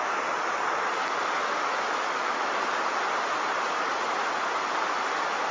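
River rapids, white water rushing steadily over rock ledges and boulders in an even, unbroken hiss.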